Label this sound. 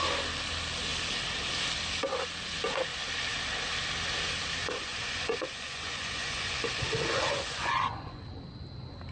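frying pan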